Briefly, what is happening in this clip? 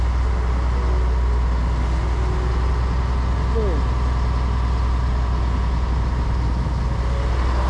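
A fishing boat's engine running steadily as the boat cruises, with water rushing past the hull.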